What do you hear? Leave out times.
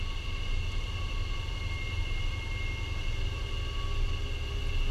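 Fendt Vario tractor driving across a field, heard from a camera mounted on its front.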